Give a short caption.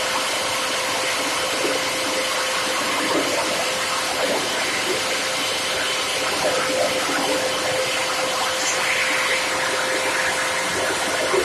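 Plastic scrap grinder running steadily while PET bottles are fed into its hopper and cut up: a constant hum under a dense, irregular crackle of plastic being chopped.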